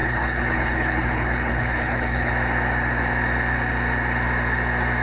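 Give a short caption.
Steady outdoor ambience: a constant low hum with insects trilling continuously, unchanging throughout.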